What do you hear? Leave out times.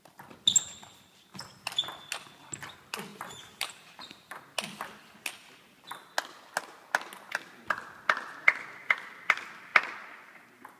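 Table tennis ball clicking back and forth off the bats and the table in a rally, echoing in a sports hall.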